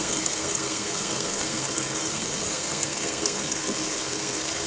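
Kitchen faucet running a thin spray of water into a stainless steel sink: a steady hiss of water splashing on the metal.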